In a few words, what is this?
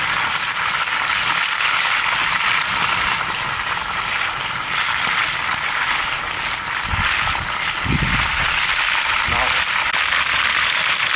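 frying food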